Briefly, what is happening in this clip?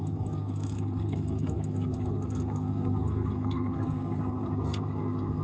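An engine idling steadily, an even low drone.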